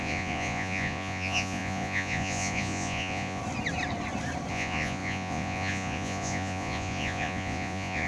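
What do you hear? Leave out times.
A large flock of broiler chickens calling.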